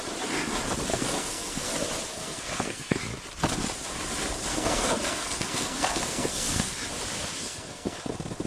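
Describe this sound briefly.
Snowboard sliding and scraping over warm, tracked-out snow with no powder, a continuous rushing scrape that swells and fades as the rider turns, mixed with wind on the microphone.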